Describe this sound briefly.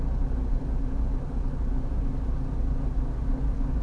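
A car engine idling, heard from inside the cabin as a steady low hum.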